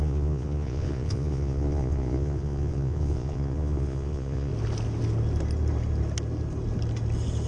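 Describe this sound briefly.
Jet ski engine idling with a steady low hum, with water and wind noise over it.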